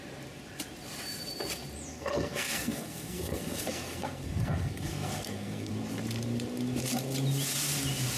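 A dog sniffing in short bursts at a hedge, then leaves and twigs of a box shrub rustling near the end as it rears up into the bush. A low steady hum runs underneath through the middle.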